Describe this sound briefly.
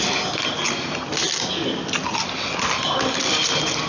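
A man chewing and biting into a Burger King French fry sandwich, a sesame bun filled with fries, close to the microphone.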